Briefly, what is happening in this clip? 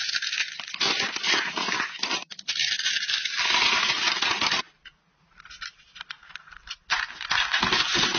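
Hands crushing and crumbling brittle, crispy rolled shapes into shards.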